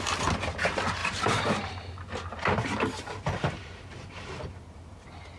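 Loose wooden cabinet panels knocking and scraping against each other as they are handled and shuffled into place, with two sharper knocks about one and two seconds in, then quieter handling.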